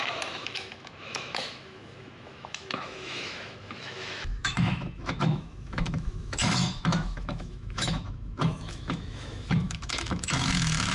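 Cordless driver running in short bursts, spinning out the already-loosened bolts of a jet ski's intake grate, with one longer, louder run near the end. Scattered clicks and knocks from handling the tool come before the first burst.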